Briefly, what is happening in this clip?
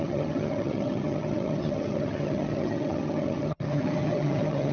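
Steady drone of the electric blower fans that keep inflatable bounce slides inflated, a constant rushing hum with one steady tone in it.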